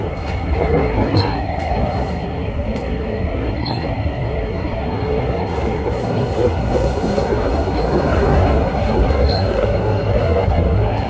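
Stockholm metro train heard from inside the car: steady wheel-on-rail rumble with a motor whine that slowly rises in pitch as the train gathers speed, and a few short clunks.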